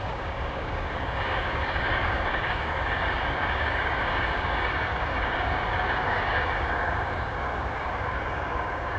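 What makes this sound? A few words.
jet engine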